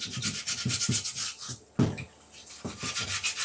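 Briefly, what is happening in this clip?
Quick scrubbing strokes of a green scrubber on the rusty cast-iron iron's body and handle under NaOH solution, in long runs broken by short pauses and a few sharp knocks.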